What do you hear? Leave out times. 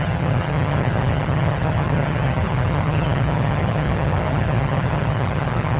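Forest ambience.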